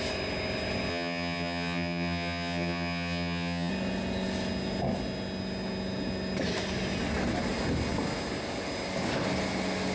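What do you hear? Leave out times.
Interior of a C151 metro train pulling into a station and coming to a stop: a steady hum from the train's motors and equipment.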